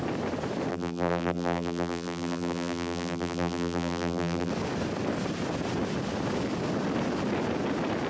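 Wind buffeting the camera microphone in a steady loud rush, with breaking surf washing in beneath it.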